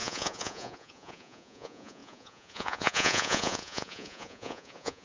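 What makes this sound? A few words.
eating bread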